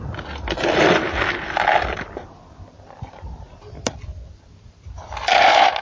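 Dry dog kibble poured from a plastic cup into a food bowl, rattling in two rushes: one about half a second in and a louder one near the end, with a single sharp click between them.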